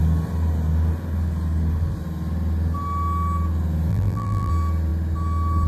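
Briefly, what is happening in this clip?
Bobcat skid steer's diesel engine running steadily as it moves hay bales.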